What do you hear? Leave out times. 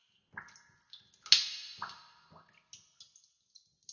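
Water dripping in a cave: single drops falling into a pool at irregular intervals, each with an echoing tail.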